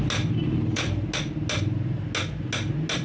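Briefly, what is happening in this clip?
Hammer striking metal in a steady rhythm.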